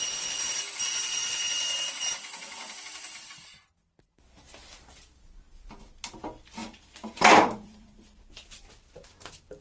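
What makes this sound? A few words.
power tools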